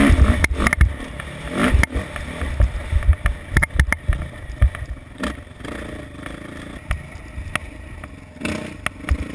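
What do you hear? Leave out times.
Motocross bike engine revving hard and backing off as it is ridden over a rough dirt track, with knocks from the bumps and wind rush.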